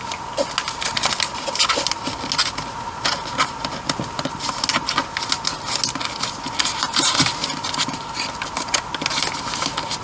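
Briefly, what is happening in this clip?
Origami paper crinkling and rustling in quick, irregular crackles as fingers fold it and press its creases flat, over a faint steady high tone.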